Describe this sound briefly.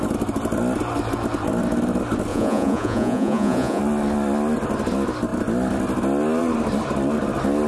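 Husqvarna TE 250 two-stroke dirt bike engine revving up and down continually under throttle on a rocky climb.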